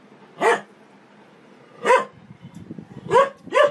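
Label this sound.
dog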